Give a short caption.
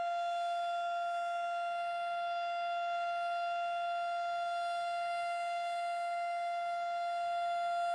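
Erick 2 hp fire siren sounding a steady full-alert tone: one held, unwavering pitch with slight swells in loudness.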